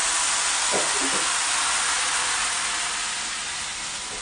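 Fermented rice-and-coconut appam batter sizzling in a hot appam pan while the pan is tilted and swirled to spread it; the steady hiss slowly fades.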